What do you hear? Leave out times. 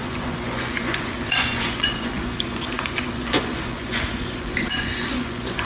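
Scattered sharp clinks of metal forks against the noodle dishes, some with a short ring.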